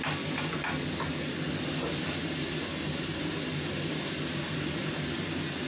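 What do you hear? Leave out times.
Pots, pans and utensils clattering and knocking now and then.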